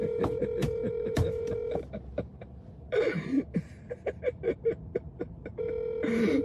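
Telephone ringback tone heard through a phone's speakerphone while a call waits to connect: two rings of about two seconds each, some four seconds apart. A man laughs between them.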